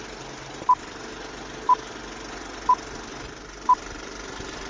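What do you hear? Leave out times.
Old film projector running with a steady clatter and hiss.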